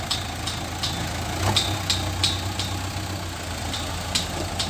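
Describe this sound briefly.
JCB backhoe loader's diesel engine running steadily.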